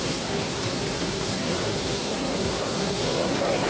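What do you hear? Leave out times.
Steady rushing of water, an even wash of noise.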